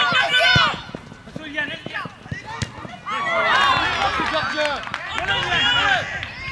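High-pitched shouts and calls from young footballers on the pitch, several voices overlapping through the middle and second half, with a few short knocks among them.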